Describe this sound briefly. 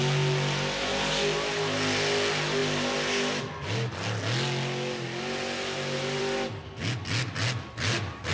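Monster truck engine revving hard over and over, its pitch climbing and falling with the throttle and held flat out for long stretches.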